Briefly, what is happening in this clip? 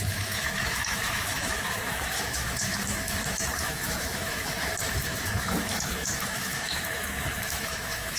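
Vegetable spring rolls frying in hot oil in a pan.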